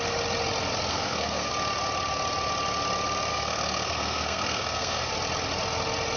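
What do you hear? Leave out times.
Massey Ferguson 260 Turbo tractor's three-cylinder diesel running steadily under load while driving a wheat thresher, engine and threshing drum together making a dense, continuous din. A tone within it wavers slightly in pitch now and then.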